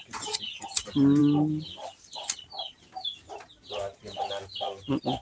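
Chickens clucking and chirping repeatedly in the background, with a brief low hum about half a second in.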